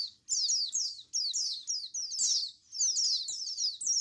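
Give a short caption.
A caged flock of white-eyes (pleci) chirping and singing together: a loud, dense, unbroken chatter of rapid high notes, each falling in pitch.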